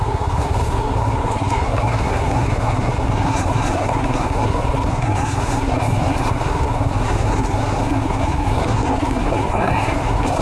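Hero Xpulse 200's single-cylinder engine running under a steady throttle as the motorcycle is ridden over a rough dirt track. The engine note holds an even pitch, with a few light knocks near the end.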